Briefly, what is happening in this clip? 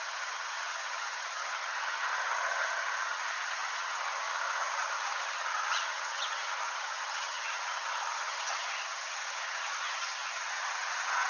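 A steady, high-pitched insect trill that runs without a break over a faint outdoor hiss.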